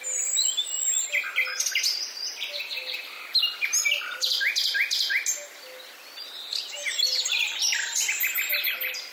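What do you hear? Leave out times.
Several birds singing and chirping, with rapid trills and quickly repeated notes that overlap and alternate.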